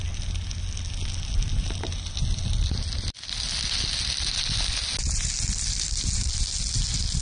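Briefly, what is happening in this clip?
Marinated chicken pieces sizzling and crackling on a hot stone slab, a steady hiss full of small pops, with a low rumble underneath.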